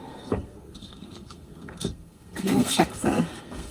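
Two light knocks of plastic paint cups being set down on a wooden work table, about half a second and two seconds in, against quiet room tone.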